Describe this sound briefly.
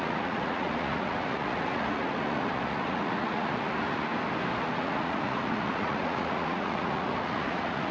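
Loud, steady roar of heavy freeway traffic around a light rail platform.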